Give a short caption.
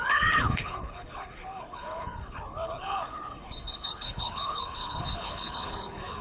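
Shouting voices on a football field.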